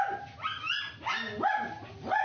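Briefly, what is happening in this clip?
A small dog barking and yipping in quick, high-pitched bursts.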